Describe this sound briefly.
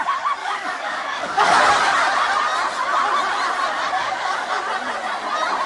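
Canned laughter.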